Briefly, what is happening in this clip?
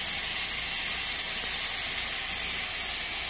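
Compressed air hissing steadily out of the release valve on a Handy S.A.M. 1200 air lift table, emptying its big airbag as the table lowers.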